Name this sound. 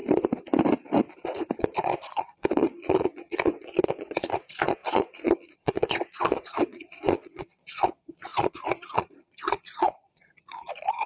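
ice chewing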